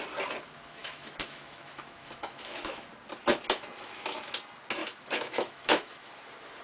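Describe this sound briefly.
Box cutter slitting the packing tape along a cardboard box's seam: scraping and irregular sharp crackles of tape and cardboard.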